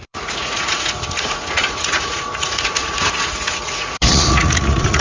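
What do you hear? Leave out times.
Electric cement mixer running with a steady whine while sand is tipped into the drum, rattling and grinding.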